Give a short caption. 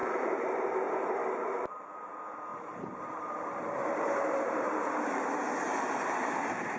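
Freight train of covered sliding-wall wagons rolling past, a steady rumble of steel wheels on the rails.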